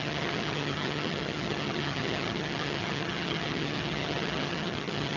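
Steady seaside ambience: an even rushing noise with a faint low hum, no horn or other distinct event.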